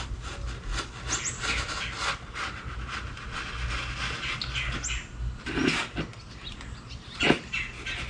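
A blade drawn along a metal straightedge, slicing through a sheet of EVA foam with soft rasping strokes and one sharper tap late on. A bird outside gives three short, high chirps.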